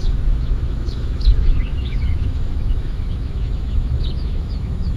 Morning in the farmland, Small rural, Village Message Broadcast Sound, Bird sound